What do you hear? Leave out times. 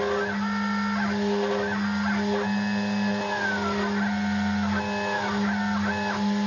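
CNC router milling a pocket in aluminium with a single-flute 1/8-inch end mill: the spindle hums steadily at 12,000 rpm, under whining tones that rise and fall in pitch as the machine follows its curved adaptive toolpath.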